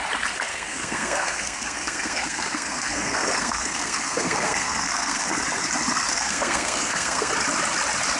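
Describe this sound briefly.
Small stream flowing and water spilling through a beaver dam of sticks.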